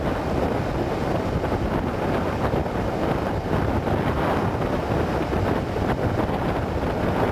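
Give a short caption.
Steady rush of wind buffeting the microphone, mixed with the road and engine noise of a vehicle driving along a street.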